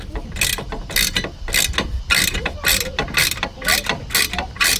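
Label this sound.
ratchet wrench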